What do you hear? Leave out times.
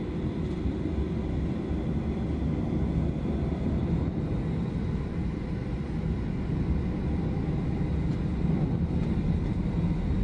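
Cabin noise of a Boeing 737-800 taxiing: a steady low rumble from the rolling airliner and its idling CFM56 jet engines, with a faint steady high whine.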